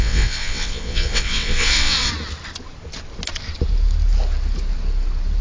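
Baitcasting reel on a cast: the spool whirs as line pays out for about half a second, then one sharp click as the reel is engaged for the retrieve.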